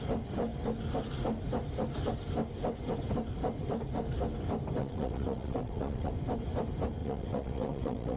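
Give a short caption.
Narrow-gauge steam locomotive pulling away with its train. Its chuffing exhaust beats start slowly and quicken steadily, over a hiss of steam from the open cylinder drain cocks.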